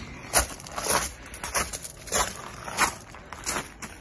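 Footsteps on a wood-chip path, about seven steps at an even walking pace.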